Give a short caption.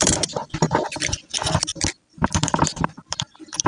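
Metal spoon stirring a thick, sticky slime mixture in a glass bowl, scraping and clinking against the glass in irregular bursts with short pauses.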